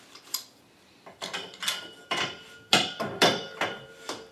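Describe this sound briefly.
Spanner tightening the union nut of a chrome radiator valve: repeated sharp metallic clicks and scrapes of the tool on the fitting.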